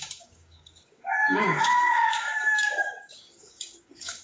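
A rooster crows once, a single drawn-out call of about two seconds starting about a second in. Short sharp clicks of eating and seafood shells being handled sound around it.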